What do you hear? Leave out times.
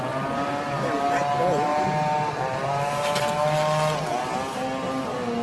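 A motor engine running at a fairly steady drone whose pitch wavers slowly.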